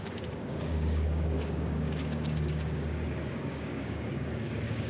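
An engine running steadily with a low drone, with faint splashing of water under it.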